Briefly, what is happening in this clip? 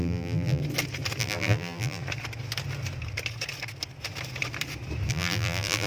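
Crinkling and rustling of a foil bubble mailer being pulled open by hand and a boxed tool set slid out of it, irregular crackles over a low steady hum.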